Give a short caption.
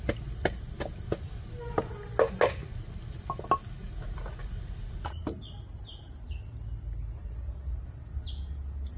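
A blade chopping on wood in irregular sharp knocks.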